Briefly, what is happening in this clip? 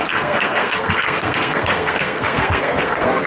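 Audience applauding.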